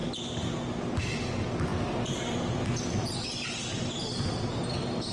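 Basketball being dribbled on a hardwood gym court during play, with repeated short, high sneaker squeaks.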